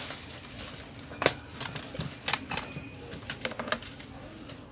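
A handful of short sharp clicks and taps from hands handling a laptop's LCD panel and parts on a workbench, over a steady low hum.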